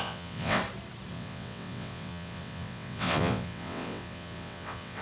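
A few knocks and clatters from utensils and things being handled in a kitchen: a light knock under a second in and a much louder knock about three and a half seconds in, with two faint clicks near the end.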